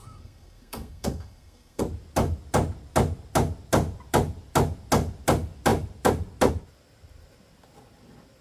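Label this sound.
hammer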